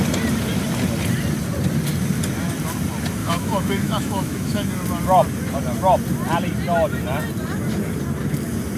Amnerfield Railway, Amners Farm, Burghfield, UK - Miniature steam trains
This is the sound of the completely charming miniature railway at Amners Farm. A tiny bell signals for trains to go, and then miniature engines, waiting in the sidings, head off with a tiny toot-toot. The engines are powerful enough to power two little cars on which the public can sit, and the driver sits in front of the tiny train, shoveling tiny pieces of coal into the tiny fire that powers the tiny engine.
Burghfield, Reading, UK, 6 May 2017, ~13:00